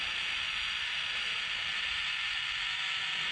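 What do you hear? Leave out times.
Zipline trolley pulley rolling along the steel cable, a steady high whirring whose tones slowly fall in pitch.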